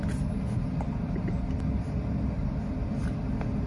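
Steady low background rumble of room noise, with a few faint soft clicks.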